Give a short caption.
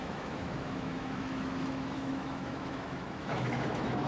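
Volvo EC480D excavator working, its diesel engine and hydraulics running under load.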